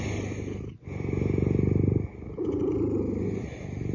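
Black-and-white domestic cat purring right at the microphone, in swells that rise and fall with each breath, with a brief break about a second in.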